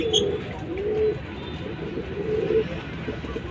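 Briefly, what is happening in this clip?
Domestic pigeons cooing, one low arching coo after another.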